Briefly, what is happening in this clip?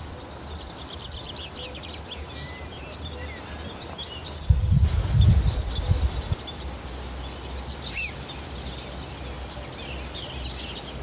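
Wind gusting on the microphone in three low rumbling bouts, with many birds chirping and calling high in the background throughout.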